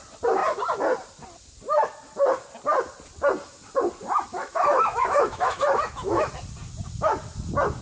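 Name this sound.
dog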